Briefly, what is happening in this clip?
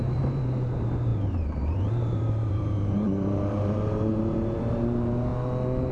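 Motorcycle engine under way, revs climbing and falling back repeatedly as the bike accelerates and changes gear.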